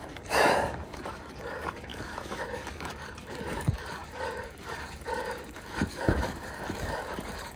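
Mountain bike rattling and knocking over rough ground, with scattered thuds and a loud rush of noise about half a second in.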